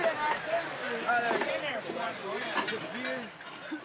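A man's voice, a rodeo announcer calling the action, with words too unclear to make out and some background chatter; it fades near the end.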